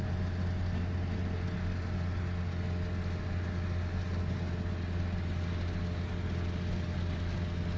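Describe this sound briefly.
Car cruising at a steady speed on a motorway, heard from inside the vehicle.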